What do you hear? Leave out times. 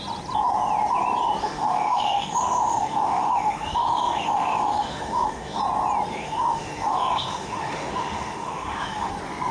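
Wild birds calling and chirping.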